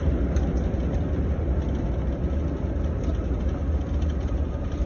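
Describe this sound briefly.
Cabin noise aboard a Boeing 777 rolling out on the runway after touchdown: a loud, steady low rumble, with a faint whine sliding slowly down in pitch as the airliner slows. A few light clicks sound now and then.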